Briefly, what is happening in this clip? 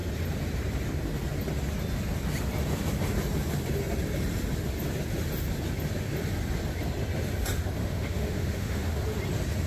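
Norfolk Southern freight train rolling past at track side: a steady, loud noise of steel wheels on rail that holds level throughout.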